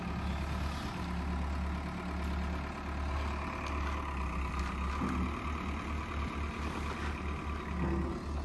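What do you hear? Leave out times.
Engine running steadily while a silage bagger's bag rack is lowered.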